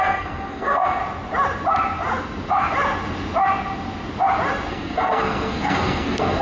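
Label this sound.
dog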